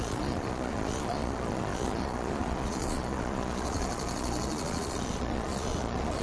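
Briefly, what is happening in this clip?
Cicadas singing.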